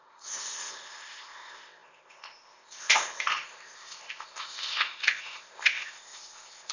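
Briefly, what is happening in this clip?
Paper packaging rustling and crinkling in many short bursts as a paper envelope is handled and the folded paper leaflets from a phone box are opened and leafed through.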